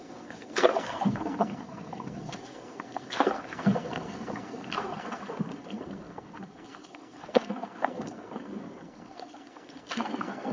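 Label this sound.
canoe paddle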